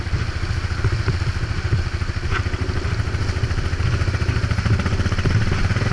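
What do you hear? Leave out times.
Yamaha Raptor 700 quad's single-cylinder engine running as it drives through standing water on the trail.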